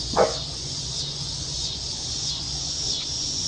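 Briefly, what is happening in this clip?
Steady, high-pitched chorus of insects, finely pulsing, with a few short sharp sounds scattered through it.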